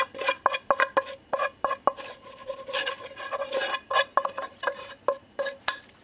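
Wooden spoon knocking and scraping against a metal skillet held over a pot, a quick irregular run of taps with the pan ringing after each, as the oil and fried bits are scraped out into the pot. The tapping stops about five and a half seconds in.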